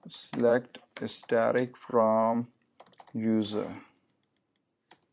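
Typing on a computer keyboard, keystrokes coming in short runs, with a man's voice saying a few short words in between.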